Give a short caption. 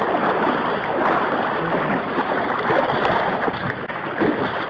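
Steady sloshing and splashing of legs wading through shallow water, an unbroken watery churn with small irregular splashes.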